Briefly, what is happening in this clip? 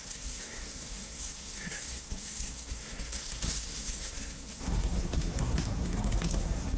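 Mountain bike rolling over a wet, muddy trail: tyre hiss and spatter with small clicks and rattles from the bike.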